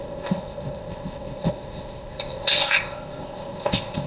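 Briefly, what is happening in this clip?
A large dog's paws and claws knocking and scraping in a metal roasting pan: irregular metallic taps and clanks.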